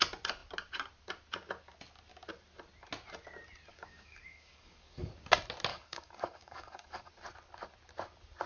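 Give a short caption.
A screwdriver turning screws out of a polystyrene foam shipping box: a run of quick, irregular clicks and foam creaks.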